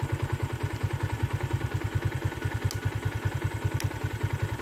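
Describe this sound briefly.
Motorcycle engine running under way, loud and evenly pulsing, with a few sharp ticks.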